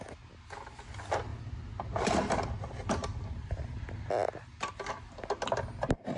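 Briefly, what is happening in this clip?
Handling noise from a Lionel O scale Federal Reserve mint car.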